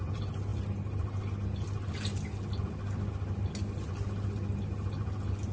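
Water dripping and trickling as choy sum is lifted with chopsticks out of a wok of water into a stainless steel colander, with a few light clicks, over a steady low hum.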